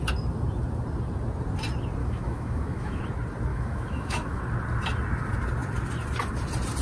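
Pileated woodpecker pecking at suet in a wire-cage feeder: about five sharp, irregularly spaced knocks over a steady low rumble, with faint small-bird chirps. The sound cuts off suddenly near the end.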